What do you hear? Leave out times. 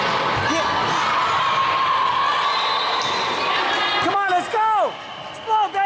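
Indoor volleyball rally in a large gym: a steady hubbub of spectator voices, with thuds of the ball being hit and short squeaks from sneakers on the hardwood court.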